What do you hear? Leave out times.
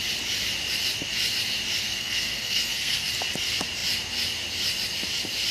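Steady high-pitched chorus of night insects.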